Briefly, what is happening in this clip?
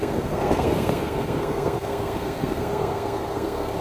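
A steady engine drone holding one even pitch, under a gusty low rumble of wind on the microphone.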